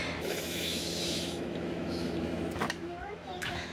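Aerosol hair product spraying: one hiss of about a second, then a shorter second spray, followed by a couple of clicks near the end.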